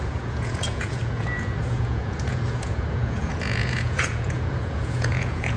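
Puppies crunching dry kibble: small crisp crunches and clicks, over a steady low hum. A louder rustling scuffle about three and a half seconds in.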